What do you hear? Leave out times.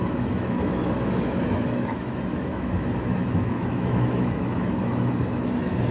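Tank cars of a freight train rolling past close by: a steady rumble and clatter of steel wheels on the rails, with a faint steady whine underneath.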